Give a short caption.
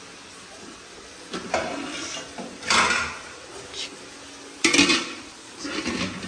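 Metal cookware clattering: an aluminium pot's lid is lifted off and steel vessels are knocked together in several clanks.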